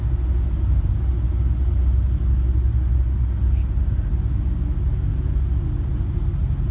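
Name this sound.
car engine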